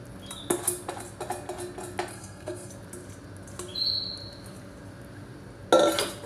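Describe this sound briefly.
A metal bowl and a metal spoon clinking and scraping against a cooking pot as rice is tipped into broth and stirred. Scattered clinks and clatters.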